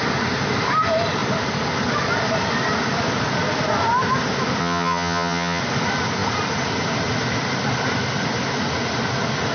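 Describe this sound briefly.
Steady rush of a small waterfall pouring into a rock pool, with voices of people in the water calling out now and then.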